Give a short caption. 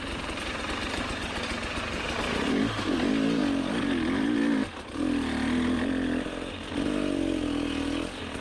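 Two-stroke single-cylinder engine of a 2020 KTM 300 XC-W TPI dirt bike running under way.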